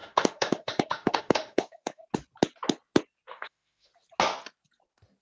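One person clapping, a regular run of claps about four a second that thins out and stops about three seconds in. A single short burst of noise follows about a second later.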